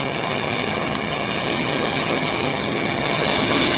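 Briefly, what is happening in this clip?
Nico Silver Fan ground firework fountain burning.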